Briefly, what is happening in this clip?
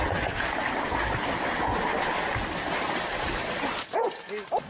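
Hunting dogs barking and growling as they fight a caught wild boar, over a constant noisy background of the struggle.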